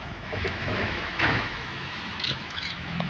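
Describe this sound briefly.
A faint, steady mechanical hum, like a running engine.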